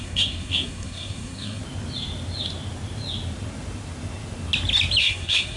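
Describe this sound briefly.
Ducklings peeping.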